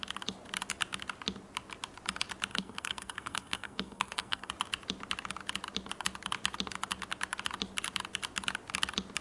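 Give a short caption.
Fast, continuous typing on a NuPhy Halo75 mechanical keyboard: a dense run of keystroke clacks.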